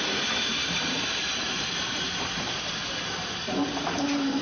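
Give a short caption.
Saddle tank steam locomotive pulling away with its train.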